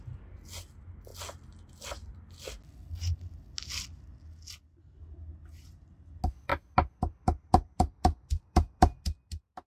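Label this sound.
knife chopping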